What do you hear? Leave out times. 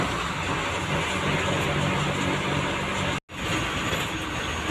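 Diesel engine of an MSRTC state transport bus running under way, with tyre noise on a wet road, heard from inside the driver's cab.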